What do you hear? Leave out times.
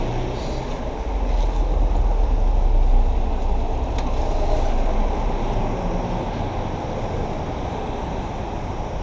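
City street traffic: cars passing on a wet road.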